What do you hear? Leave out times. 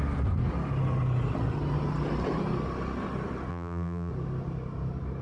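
A car passing.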